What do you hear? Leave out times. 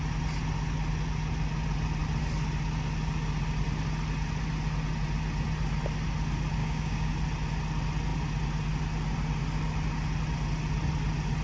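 An engine idling steadily, a constant low hum with a faint steady higher tone above it.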